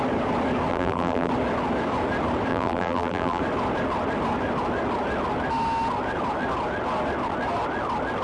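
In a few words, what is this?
police siren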